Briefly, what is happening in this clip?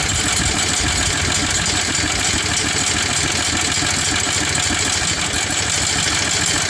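Hakotrac Hako V 490 compact tractor's engine idling steadily.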